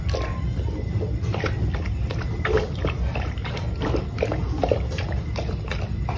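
A thirsty dog lapping water from a plastic bucket: an irregular run of quick wet laps, about two to three a second.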